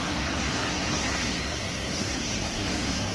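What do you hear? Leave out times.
Cargo jet's engines running as it moves on the runway and apron.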